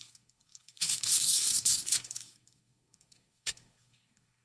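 A booster pack's foil wrapper being torn open, a crinkly tearing lasting just over a second, followed by one faint click near the end.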